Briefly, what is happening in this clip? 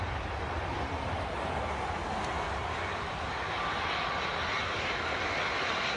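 Twin-engine jet airliner on final approach to land, its engines giving a steady noise with a deep rumble underneath.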